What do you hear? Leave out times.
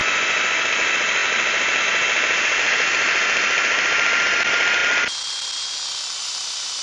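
Porter-Cable handheld belt sander with 60–80 grit paper starting up and running while sanding the coped profile of an MDF baseboard.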